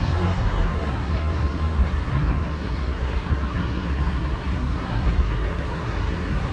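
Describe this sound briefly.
City street ambience: a steady traffic hum with a low rumble.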